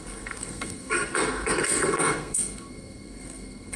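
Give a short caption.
Light metal clicks at a sewing machine's needle plate.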